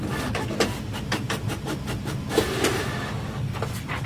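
A printer running: a quick, irregular series of mechanical clicks, with a brief whir about two and a half seconds in.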